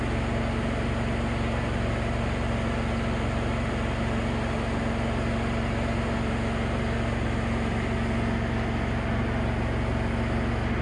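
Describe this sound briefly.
Engine-driven welder-generator running at a constant speed, giving a steady, unchanging mechanical hum with a low drone.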